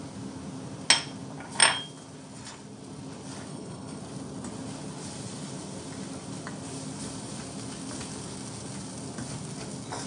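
Tomato and egg stir-fry sizzling in a wok while a spatula stirs it. Two sharp knocks of the spatula against the wok come a little after half a second in.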